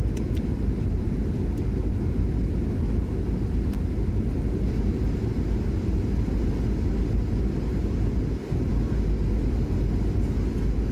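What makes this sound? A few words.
airplane cabin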